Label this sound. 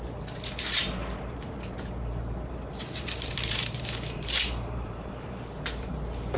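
water tap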